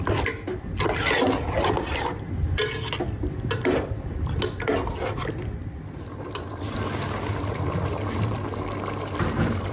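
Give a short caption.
A spatula scraping and knocking against a metal pot as chicken pieces are stirred through a wet masala, in short, irregular strokes.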